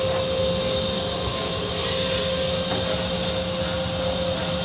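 Automatic tunnel car wash running, heard from inside a car: a steady machine drone with a constant tone, under the rush of water spray and cloth wash strips working over the car.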